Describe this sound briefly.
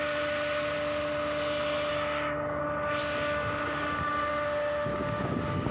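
Fishing boat's engine running steadily, a constant hum with several held tones.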